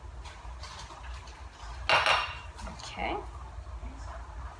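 A glass seasoning shaker with a metal cap clinking against the countertop: one sharp clink with a brief ring about two seconds in, followed by a smaller knock about a second later and faint light ticks.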